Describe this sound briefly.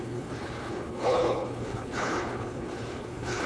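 A man breathing hard with exertion.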